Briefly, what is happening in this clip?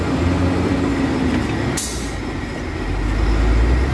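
Truck engine and road noise heard inside the cab while driving slowly through traffic: a low rumble that swells and eases in stretches as the engine is put under load and let off. A couple of brief sharp sounds cut through it.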